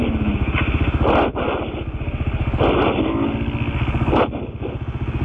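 A 520-badged quad bike's engine running steadily at low revs, its firing an even throb, with short bursts of rushing noise about every second and a half.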